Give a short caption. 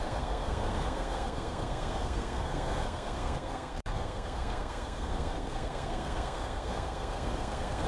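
Steady road noise of a car driving: low tyre rumble and wind noise with a faint engine hum.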